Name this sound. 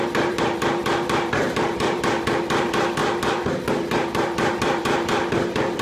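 power hammer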